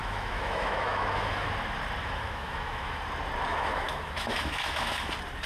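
Handling noise from a wiring harness and its plastic and bubble-wrap packaging being packed into a cardboard box: steady rustling and crinkling, with a couple of sharp clicks in the second half.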